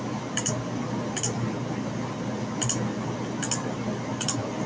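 A computer mouse clicking faintly about five times at uneven intervals, some clicks doubled, over a faint steady low hum.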